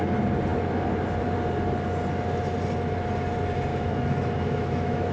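Steady drone of a North American B-25 Mitchell's two Wright R-2600 fourteen-cylinder radial engines in flight overhead, with a single steady tone held over the engine noise.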